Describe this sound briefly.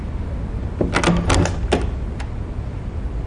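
A few sharp clicks and knocks.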